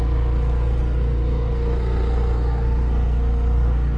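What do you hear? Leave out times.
A fishing boat's engine running steadily, a deep, even hum.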